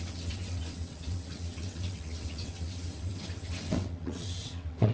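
Water running from a kitchen tap, shut off about four seconds in, followed by a couple of knocks.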